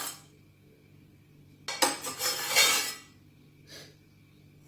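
A spoon scraping and clinking on dishware as sauce is spread over a plate of spaghetti. It comes in two bursts: a short one at the start and a longer one about two seconds in.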